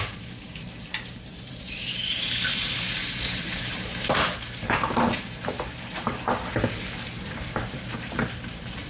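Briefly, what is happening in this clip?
Eggs cracked one after another onto a hot electric griddle.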